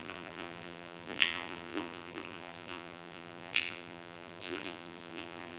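Eating sounds: quiet chewing and lip smacks with a few sharp clicks. The loudest comes about three and a half seconds in, as a sausage link is bitten into.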